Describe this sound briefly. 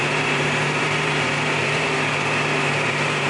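John Deere 8335 tractor's diesel engine running at a steady pace on the move, heard from inside the cab as an even, unchanging hum.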